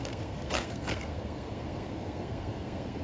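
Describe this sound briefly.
A bread bag rustling and crinkling as a loaf is pulled out of it.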